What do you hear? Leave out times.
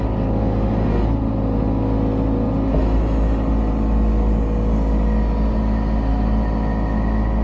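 Diesel engine of compact construction equipment running steadily under work.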